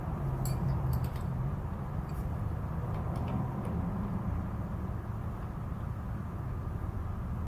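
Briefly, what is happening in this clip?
Scattered light clicks and ticks of hands and fittings working a motorcycle's clutch cable adjuster, about a dozen in all, over a steady low background hum.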